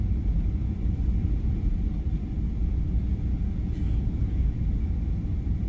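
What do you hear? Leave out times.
Cabin noise of a Boeing 737-900ER taxiing: a steady low rumble from its CFM56-7B engines at taxi thrust and the roll along the taxiway, heard from inside the cabin, with a faint steady whine above it.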